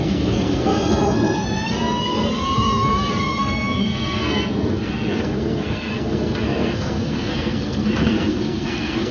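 Dennis Eagle Elite 2 refuse truck with an Olympus body, its diesel engine rumbling steadily while the hydraulics whine, rising in pitch over a few seconds, as the bin lift works. A pulsing sound then repeats about one and a half times a second for several seconds.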